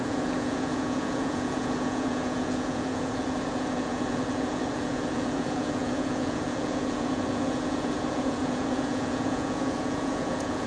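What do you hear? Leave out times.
Aerial tramway (téléphérique) in motion: a steady, unbroken mechanical drone with a strong low hum.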